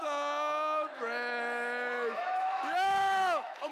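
Teenagers cheering: a run of long, drawn-out shouted calls of about a second each, celebrating a win at finger soccer.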